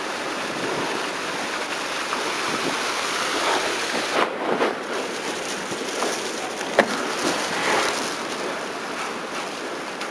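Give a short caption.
Wind-driven bushfire burning close by: a steady rushing roar of wind and flame, broken by scattered sharp cracks.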